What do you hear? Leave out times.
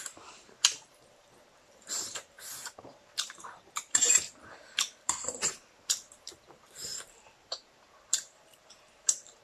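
Close-up eating sounds of two people eating black-bean-sauce instant noodles: wet chewing, slurping and lip smacks, in irregular clicks and short smacking bursts.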